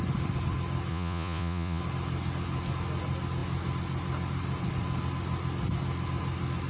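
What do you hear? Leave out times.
Fishing boat's engine running steadily: a low, even hum.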